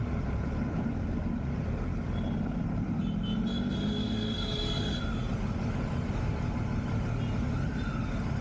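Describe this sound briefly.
Triumph Street Triple RS three-cylinder engine riding under load, its pitch rising and falling several times as it accelerates and shifts, over wind rush and the noise of the surrounding road traffic.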